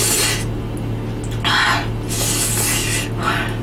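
A woman's sharp, hissing breaths through her mouth: several puffs of air, one longer near the end. She is reacting to the chilli heat of the spicy Buldak tteokbokki she has just eaten.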